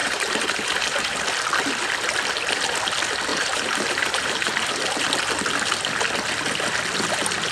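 Small rocky stream running and trickling over stones: a steady rush of water.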